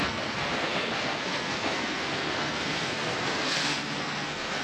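Wind and water rushing around a sailboat under way, with wind buffeting the microphone; a steady, even rush.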